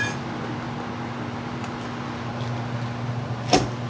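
Steady low hum of a fan or motor running, with a single sharp knock near the end.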